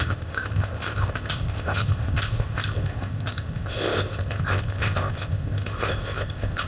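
Close-miked eating of spicy braised rabbit head: many short clicks and smacks of biting and chewing the cheek meat, with plastic-gloved fingers pulling the meat apart.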